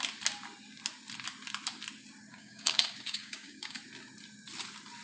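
Plastic spice packet crinkling as it is handled and tipped, with scattered sharp crackles, the loudest about two and a half seconds in.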